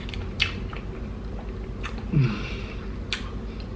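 Close-miked chewing of a mouthful of burger, with wet lip smacks and a few sharp mouth clicks. A short falling hum of enjoyment comes about two and a half seconds in.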